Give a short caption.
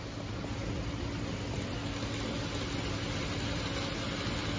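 TOMIX N gauge 117 series model train running on the layout's track: a faint steady hum over an even hiss of room noise.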